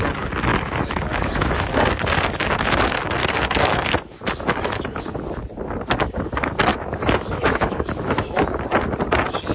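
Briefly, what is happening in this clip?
Wind buffeting the phone's microphone.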